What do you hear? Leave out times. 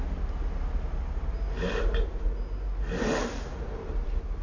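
Bentley Flying Spur's W12 engine through an aftermarket Power Craft valved exhaust, idling with a couple of short blips.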